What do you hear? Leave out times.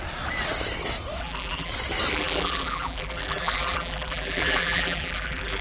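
Scale RC crawler trucks driving through mud and puddles: small electric motors running, with splashing as they push through the water, and people talking in the background.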